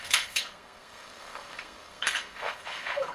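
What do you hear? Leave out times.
Irregular clinks and clatter of small hard objects being handled, in several busy bursts with short lulls between.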